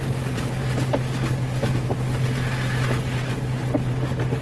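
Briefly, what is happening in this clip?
Wooden spatula stirring food in a pot on a gas stove.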